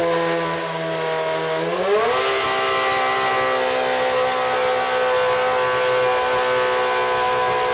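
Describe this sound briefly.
Renault V8 Formula 1 engine in a Red Bull Honda showcar running: a few quick blips of the throttle.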